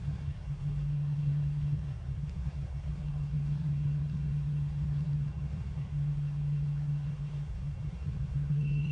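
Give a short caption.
Stadler GTW diesel railcar standing with its diesel engine idling.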